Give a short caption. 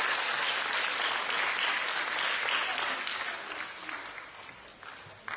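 Concert audience applauding.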